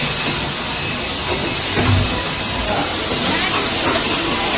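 Steady hiss of factory machinery running on an automated spoon molding and packing line, with a faint high steady tone over it. A single low thump comes about two seconds in.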